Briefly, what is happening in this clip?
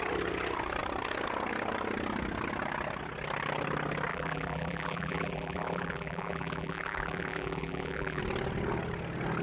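Grumman Wildcat's radial engine and propeller running hard during an aerobatic display.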